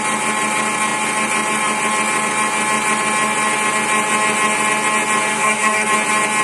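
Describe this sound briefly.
CNC spindle with a 6 mm two-flute spiral flat-end mill running steadily and cutting a turning wooden blank, a steady whine with several pitched tones over a rushing noise.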